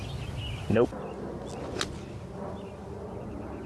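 A golf club striking a ball about two seconds in: a single sharp click on a short approach shot.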